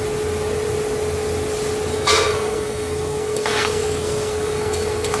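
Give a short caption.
Hammer blows on stainless-steel sheet: a few single knocks.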